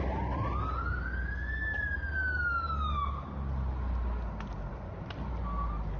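Fire engine siren sounding one long wail that rises, then falls and cuts off about three seconds in, over a low rumble.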